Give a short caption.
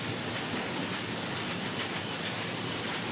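Inside the cab of a Mikado steam locomotive: a steady, even hiss of steam mixed with the train's running noise.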